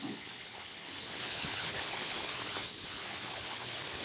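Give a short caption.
Gravity-feed paint spray gun hissing with compressed air as black paint is sprayed onto the truck body, in long passes that cut off sharply several times when the trigger is released.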